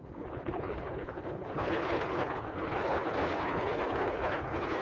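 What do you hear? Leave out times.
Wind buffeting the camera's microphone.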